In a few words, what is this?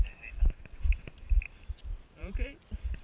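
footsteps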